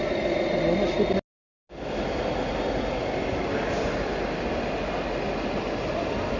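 Steady background din, with no single clear source standing out, broken by a brief dropout to silence about one and a half seconds in.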